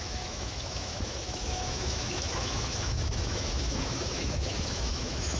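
Water falling from the tiers of an ornamental fountain and splashing steadily into its basin.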